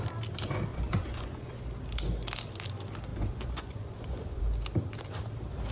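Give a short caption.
Fingers peeling the shell off a boiled balut duck egg: faint, scattered crackles and ticks of breaking eggshell over a low steady hum.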